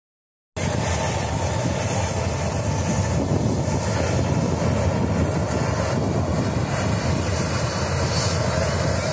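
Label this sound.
jet airliner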